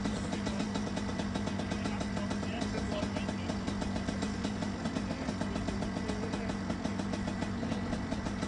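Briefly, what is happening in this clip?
Junior Rotax kart's 125 cc single-cylinder two-stroke engine running at a steady pitch.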